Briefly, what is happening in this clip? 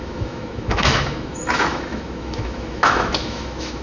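Classroom door handled and swung shut: a few separate clunks.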